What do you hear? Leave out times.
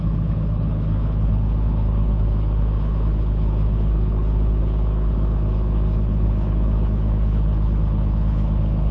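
A 2018 International 4300 box truck's 6.7-litre turbo diesel engine idling steadily.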